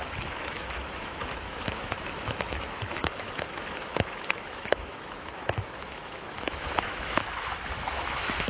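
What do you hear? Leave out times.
Steady rain falling, a continuous even hiss.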